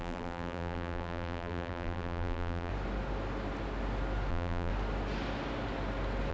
Bordeaux Saint-Jean, Bordeaux, France - BDX Gare 03